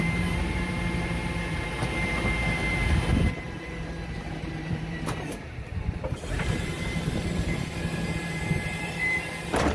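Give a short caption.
Rear-loader rubbish truck's engine and hydraulic compactor running with a steady high whine as bulky items are crushed in the hopper. Several sharp cracks and bangs come from the items breaking.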